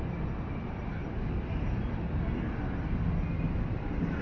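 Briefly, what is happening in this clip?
City street ambience.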